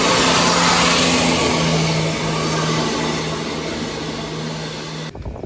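Class 170 Turbostar diesel multiple unit running past close by: a steady diesel engine drone with wheel and rail noise, loudest about a second in. Near the end it cuts off abruptly, and low gusts of wind rumble on the microphone.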